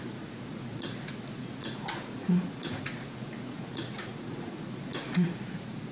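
Keys of a Lightwriter communication aid being pressed one at a time with a single finger: slow, separate plastic key clicks, about one keystroke a second, some coming as a quick double click.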